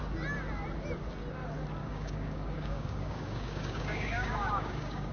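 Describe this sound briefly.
Crowd murmur in an open plaza.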